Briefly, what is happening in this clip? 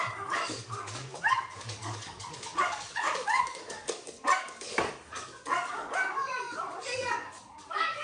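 Several dogs barking and yipping in excited play, in short bursts throughout, mixed with people's voices.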